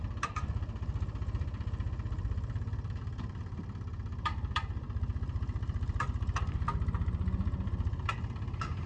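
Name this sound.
tractor engine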